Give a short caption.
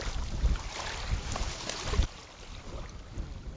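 Wind gusting on the microphone in low rumbles, with small waves lapping against the reedy shore.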